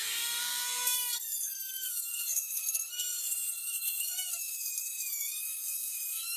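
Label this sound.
rotary tool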